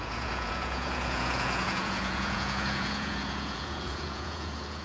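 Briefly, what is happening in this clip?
A box truck driving past close by.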